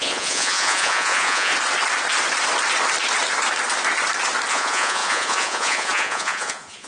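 Audience applauding: many people clapping together, starting all at once and fading out near the end.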